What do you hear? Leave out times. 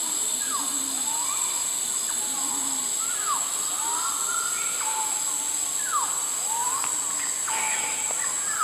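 Forest ambience: several birds calling with repeated short, downward-sweeping whistles over a steady high insect drone.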